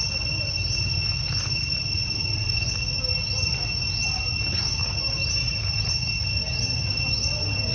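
Insects calling: a steady high-pitched drone with short rising chirps repeating about twice a second, over a low rumbling background noise.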